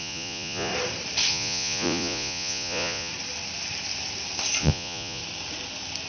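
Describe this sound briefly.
Bread-and-banana batter fritters deep-frying in hot oil in an iron kadai: a steady sizzle, with a few short clicks as batter is spooned in and the fritters are turned.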